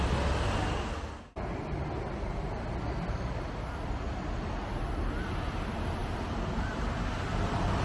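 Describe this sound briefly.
City street traffic noise.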